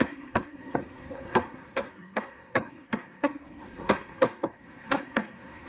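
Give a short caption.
Steel hammer knocking on a wooden table frame, driving its rails and panel joints together.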